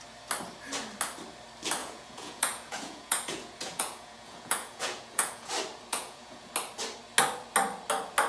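Ping pong ball bouncing on the face of a golf iron: a run of sharp light ticks, about one every two-thirds of a second, coming quicker near the end.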